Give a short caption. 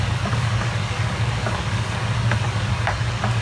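Chicken and mushrooms sizzling in a stainless steel frying pan while a wooden spatula stirs them, with a few sharp clicks of the spatula against the pan. A steady low hum runs underneath.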